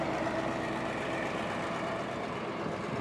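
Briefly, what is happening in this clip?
Road traffic.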